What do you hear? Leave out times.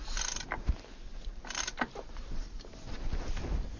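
Yacht winch at the helm station being worked with a winch handle, its ratchet clicking in a few short runs over a steady low rumble.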